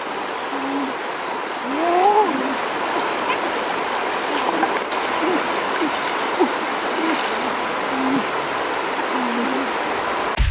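Shallow stream running steadily over stones, with a few short voice sounds from a woman and a small child.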